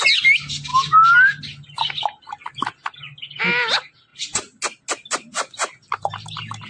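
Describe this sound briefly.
Indian ringneck parakeet giving short rising whistles amid a run of sharp clicks.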